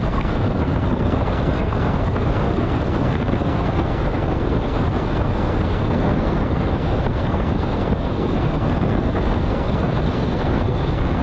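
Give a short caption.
ÖBB class 4024 Talent electric multiple unit running at about 140 km/h, heard from the driver's cab: steady rolling and wind noise with a faint, steady high tone.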